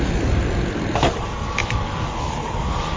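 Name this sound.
wind noise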